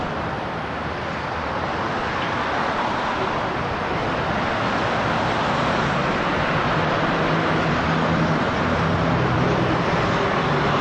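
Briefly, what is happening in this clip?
Street traffic noise: car and van engines running and tyres on the road, with a low engine hum that shifts in pitch.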